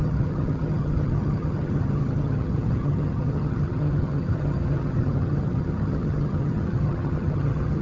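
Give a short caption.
Steady cabin noise inside an Airbus A320 in flight: the deep, even roar of the jet engines and air rushing past the fuselage.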